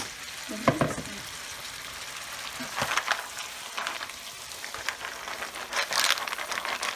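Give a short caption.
Live mussels in their shells hitting a hot pan of tomato and white-wine broth.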